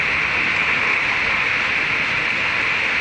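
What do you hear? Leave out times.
Heavy rain falling steadily in a thunderstorm.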